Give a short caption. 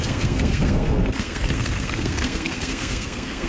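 Wind buffeting a POV camera's microphone on a fast downhill mountain-bike descent, over the rumble of tyres on a wet, rough trail. Frequent knocks and rattles come from the bike as it takes the bumps.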